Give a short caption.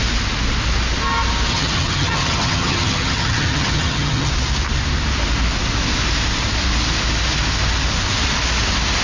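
Heavy rain falling together with the steady hiss of car traffic on wet city roads.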